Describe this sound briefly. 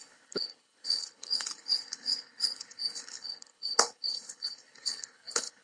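Hands squeezing and kneading thick urad dal vada batter with chopped onions in a bowl.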